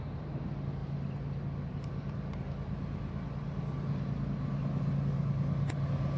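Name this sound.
diesel locomotive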